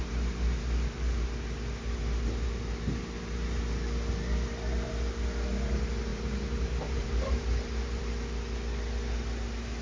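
Steady background hiss with a low rumble and a constant electrical-sounding hum, like a fan or air-conditioning unit running in the room.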